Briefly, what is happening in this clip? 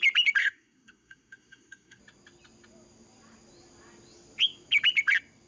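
Red-whiskered bulbul singing.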